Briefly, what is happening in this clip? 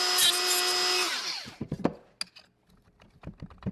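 A few sharp taps and knocks on a screw head.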